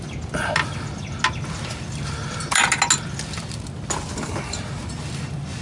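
Light metal clinks and taps while a spin-on oil filter is unscrewed by hand, with a sharp clatter of several quick knocks about two and a half seconds in.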